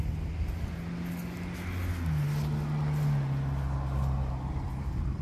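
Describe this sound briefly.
A vehicle engine running steadily at low speed.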